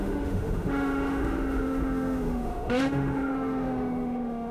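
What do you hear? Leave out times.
Nissan GT-R's twin-turbo V6 under hard track driving, revving up and down through the gears. The pitch climbs under acceleration, drops suddenly at several gear changes and falls away when the driver lifts.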